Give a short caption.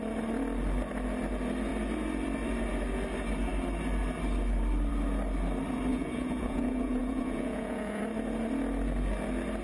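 A race truck's engine heard from inside its cab under racing load.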